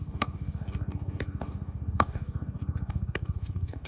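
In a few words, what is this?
pickleball paddle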